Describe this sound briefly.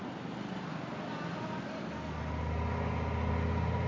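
Road traffic with a large truck's engine running.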